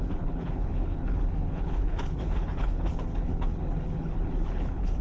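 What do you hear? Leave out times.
Steady low drone of a Mitsubishi Pajero Sport driving on a snow-covered road, its engine and tyre noise heard from inside the cabin.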